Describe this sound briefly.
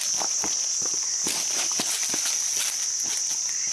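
A loud, steady, high-pitched insect drone from the forest, with irregular footsteps and rustling on a dry, leaf-strewn trail.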